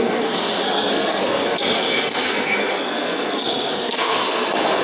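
Badminton rally: rackets strike the shuttlecock in a quick run of sharp hits, about five of them, and sports shoes squeak on the court floor between them.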